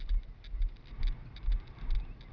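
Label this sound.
footsteps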